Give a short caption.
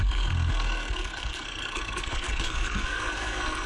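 An off-road vehicle's engine riding a dirt track, revving up and easing off again and again, over a low rumble. Three sharp knocks cut through.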